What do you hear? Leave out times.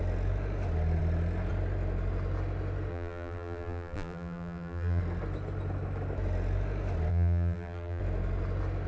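Komatsu bulldozer's diesel engine working under load as it pushes soil.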